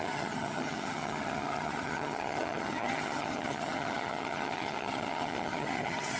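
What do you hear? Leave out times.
Volvo EC210D crawler excavator's diesel engine and hydraulics running under load as it digs soil and lifts loaded buckets, the loudness easing and building again with the work.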